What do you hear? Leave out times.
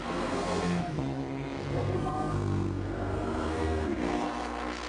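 Classic 500 cc racing motorcycles going past one after another under hard acceleration, loud. Their engine notes rise and fall as they come and go.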